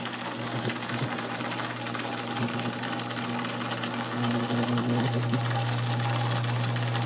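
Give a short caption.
Steady low electrical hum of running aquarium equipment, heard through the tank.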